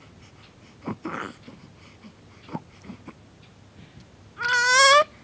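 A baby vocalizing: a few small fussing sounds, then a short, loud, high-pitched cry that rises slightly in pitch, near the end.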